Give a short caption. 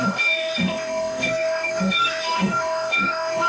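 Steam locomotive's chime whistle sounding a chord of several pitches: two short blasts.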